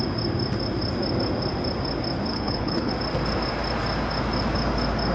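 Cricket chirping: a steady, rapidly pulsing high note that carries on evenly, over a constant background hiss.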